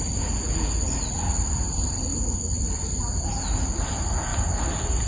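Steady high-pitched drone of insects, crickets or cicadas, in several overlapping bands, with a couple of faint short falling notes over it.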